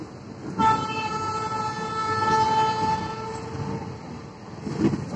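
Train horn sounding one long, steady blast from about a second in for a couple of seconds, over the rumble of a train rolling slowly along a station platform. A couple of sharp knocks come near the end.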